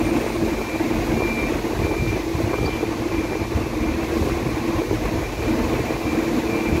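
Steady low electrical hum with a faint, short high-pitched beep repeating about twice a second.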